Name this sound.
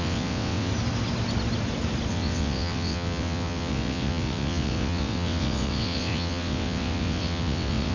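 bird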